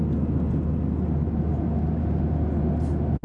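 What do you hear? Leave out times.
Steady cabin roar of a Boeing 737-800 in cruise, the engines and rushing air heard from a passenger seat.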